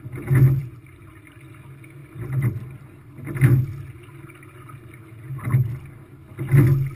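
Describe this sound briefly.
Quad sculling shell being rowed at a steady, light pace.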